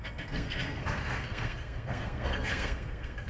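Freight train cars rolling past with a low rumble and a run of rapid metallic clicking and clanking, densest through the middle.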